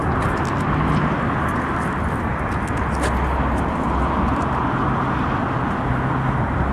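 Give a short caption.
Steady rush of road traffic, with faint footsteps scuffing on pavement.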